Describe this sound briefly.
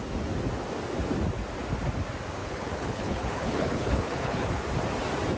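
Heavy surf breaking on a rocky shore, a continuous dense rush with wind buffeting the microphone.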